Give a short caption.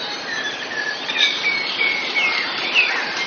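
Several small birds chirping and singing, many short falling notes overlapping, over a steady background hiss.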